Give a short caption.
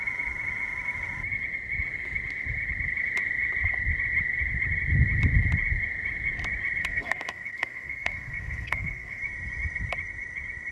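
Night frog chorus at a pond.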